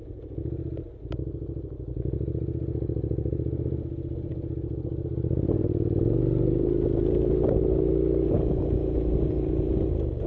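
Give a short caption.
Honda NC700's parallel-twin engine running as the motorcycle rides off-road, with occasional knocks.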